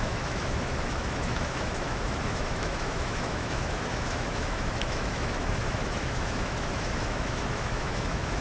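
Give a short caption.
Steady rain falling, an even hiss without let-up.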